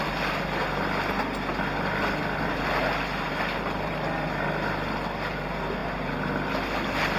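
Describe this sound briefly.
Wind and water rushing past a small trimaran sailing in choppy sea.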